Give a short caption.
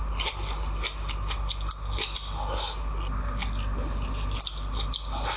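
Close-miked eating sounds: wet chewing, lip smacks and sticky mouth clicks from a person eating beef kare-kare (stewed oxtail and tripe in thick peanut sauce, with rice and vegetables) by hand. The smacks come at irregular intervals over a steady low hum.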